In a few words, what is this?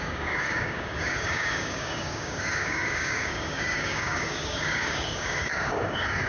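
crow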